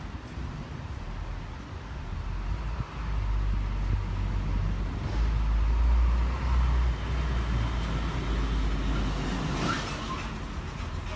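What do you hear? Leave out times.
Street traffic outside a shop window.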